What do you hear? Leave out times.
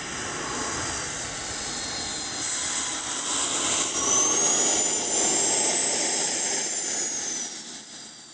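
Radio-control model jet's small gas turbine engine whining and rushing as the jet makes low passes.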